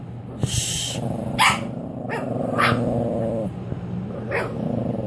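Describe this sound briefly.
Cavalier King Charles Spaniel puppy growling from inside her wire crate.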